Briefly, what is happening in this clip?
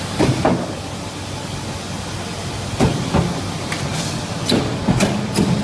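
Sheet-metal forming machinery of a chest-freezer side-panel production line running.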